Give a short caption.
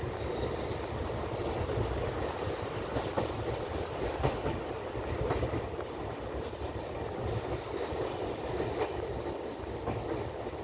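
Passenger train running at speed across a bridge, heard from inside the coach at the window: a steady rumble of wheels on rail with air rushing past and occasional sharp clacks over the rail joints.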